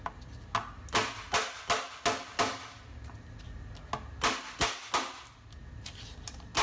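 A large kitchen knife chopping lemongrass stalks into lengths on a plastic cutting board: three runs of sharp chops, about six, then four, then three, at roughly three strokes a second.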